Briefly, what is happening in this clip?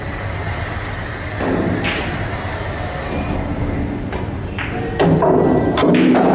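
Pool balls clicking.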